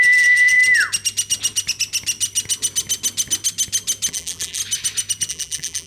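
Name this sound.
woodpecker chick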